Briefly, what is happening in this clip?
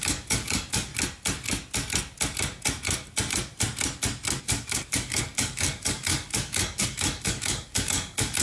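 Daisy-wheel electric typewriter mechanism clicking in a fast, steady, machine-regular rhythm.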